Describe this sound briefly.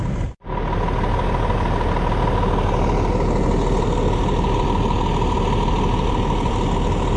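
Vehicle engine running steadily at idle, with a constant high whine over a rough low rumble.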